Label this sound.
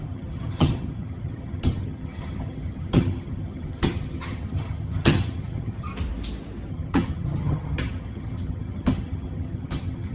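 window cleaning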